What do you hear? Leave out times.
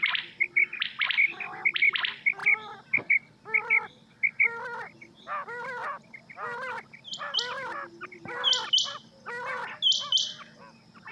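Rain quail calling: many short, sharp, repeated whistled notes from several birds overlapping.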